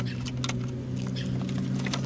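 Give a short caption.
Scattered clicks and rattles of a plastic string-trimmer head and its packaging being handled, over the steady hum of an idling engine.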